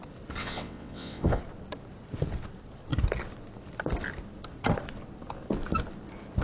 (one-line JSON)
{"title": "Viaducto de Conchi - Footsteps on a wooden bridge", "date": "2017-07-13 12:00:00", "description": "Footsteps on a wooden bridge.\nRecorded by a MS Setup Schoeps + Sound Devices 633 Recorder", "latitude": "-22.03", "longitude": "-68.62", "altitude": "2955", "timezone": "America/Santiago"}